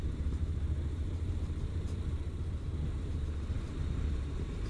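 Honda NC700X's parallel-twin engine running steadily at low village speed, a constant low rumble mixed with road and wind noise on the rider's camera microphone.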